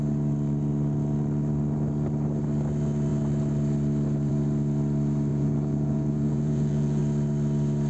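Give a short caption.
Outboard motor of an inflatable fishing boat running under way.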